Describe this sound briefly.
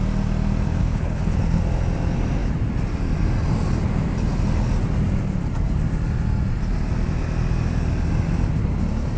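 Triumph Speed 400's 398 cc single-cylinder engine running steadily as the motorcycle is ridden, with wind rushing past.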